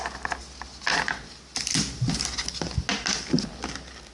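Battle Spirits trading cards being handled: a string of irregular clicks, taps and short rustles as cards are flicked through and one is set down on the table.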